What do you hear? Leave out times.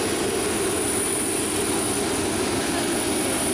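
Steady jet aircraft noise on an airport apron.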